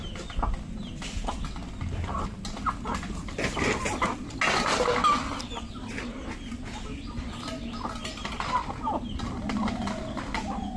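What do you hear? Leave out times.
Chickens and roosters clucking in a yard, with many small clicks and scuffs and a few louder short calls.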